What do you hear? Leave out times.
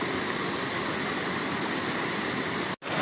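Steady rush of flowing stream water.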